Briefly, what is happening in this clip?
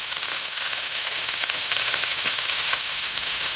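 Chopped onion, green onion and zucchini frying in hot perilla oil in a nonstick wok.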